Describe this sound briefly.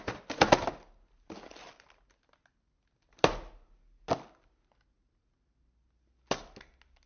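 Boxes being packed.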